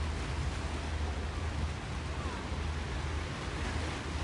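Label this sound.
waves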